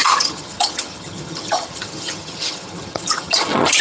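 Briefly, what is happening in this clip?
Shallow water in a sink splashing and dripping in scattered small bursts as hedgehogs paddle and shift about.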